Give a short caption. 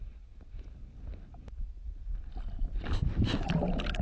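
Water around a freediver's chest-mounted camera, heard muffled underwater: a constant low rumble with splashing and gurgling.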